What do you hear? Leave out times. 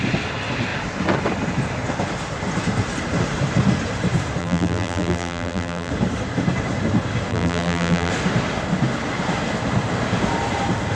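Quilon Express passenger coaches running at about 100 km/h through a station without stopping: a continuous rumble with the wheels clattering rapidly over rail joints and points.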